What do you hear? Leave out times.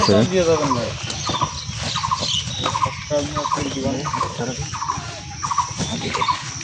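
A bird or fowl calling.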